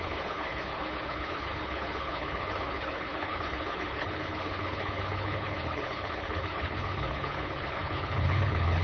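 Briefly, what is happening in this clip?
Multifunction sewing machine running steadily as its needle stitches an embroidery fill into hooped fabric.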